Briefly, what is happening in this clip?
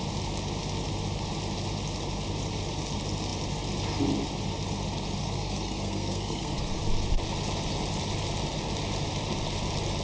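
Pieces of beef fat frying in a black iron pan over a gas flame, a steady sizzle as the fat renders out into the pan.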